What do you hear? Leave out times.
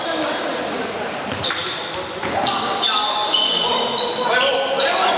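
Basketball game sound in a large sports hall: a ball being dribbled on the court amid continuous overlapping voices of players and spectators calling out, with the reverberation of the hall.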